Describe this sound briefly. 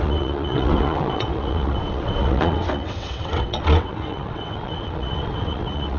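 Offroad trial truck's engine rumbling while its reverse alarm beeps in even pulses.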